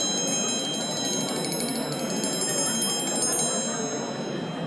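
Metal orchestral triangle struck with a metal beater in a fast roll, a bright high shimmering ring. The strikes stop about three and a half seconds in and the triangle rings on, fading away.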